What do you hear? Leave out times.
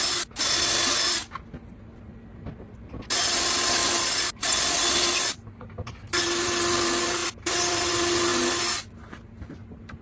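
Cordless drill boring pocket holes through a pocket-hole jig into the edge of a wooden panel.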